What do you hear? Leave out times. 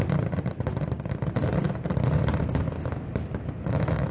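Dense barrage of aerial firework shells bursting in rapid succession: booms and crackling overlap without a break.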